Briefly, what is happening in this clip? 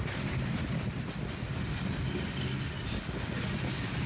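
Freight train wagons rolling past at close range: a steady, loud rumble with the wheels clacking over the rail joints.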